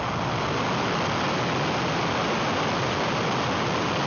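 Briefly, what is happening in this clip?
Swiwin SW120B model turbojet engine running on its test stand: a steady rush of jet noise with a high turbine whine.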